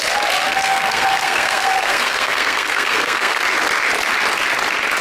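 Theatre audience applauding steadily, with one held high note, a whoop or whistle, over it for about a second and a half near the start.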